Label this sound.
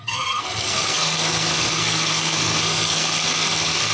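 sewing machine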